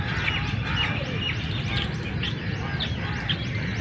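Many birds chirping, a steady stream of short, quick high notes, over a steady low outdoor rumble.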